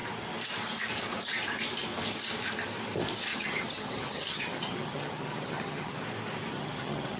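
Crickets chirring steadily in the background, with crackly rustling of stiff banana leaves being handled over a steel basin for a few seconds, and one soft knock about three seconds in.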